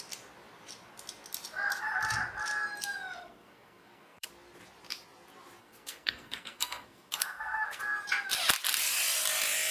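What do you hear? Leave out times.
Ratchet of a homemade rivet-nut tool made from a bicycle freewheel clicking in uneven runs as it is turned by hand.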